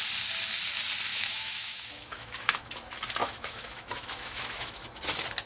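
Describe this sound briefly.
Beef steaks sizzling loudly in a hot cast-iron skillet.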